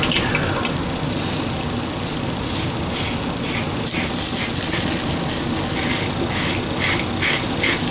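Razor blade scraping through lathered stubble in a run of short, faint strokes, most of them from about two and a half seconds in.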